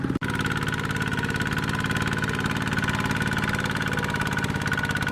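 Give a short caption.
Single-cylinder diesel engine of a Kubota ZT155 two-wheel power tiller running under load as it hauls a loaded trailer through mud. The sound changes abruptly a few times, and in the last part the engine's beat turns into a strong, rapid, even chugging.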